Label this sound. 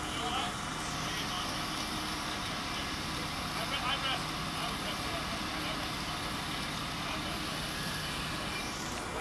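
fire engine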